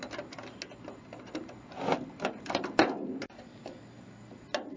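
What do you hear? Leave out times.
A utility knife scoring and punching through the sheet-metal gutter bottom to cut a downspout outlet hole.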